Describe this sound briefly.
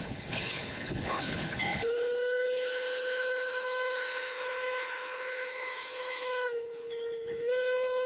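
A steam locomotive's whistle, Flagg Coal Co. No. 75, blows a single steady tone in long, long, short, long blasts, the last long one cutting off sharply. Under and after it, the passenger cars clatter and rumble past over the rail joints.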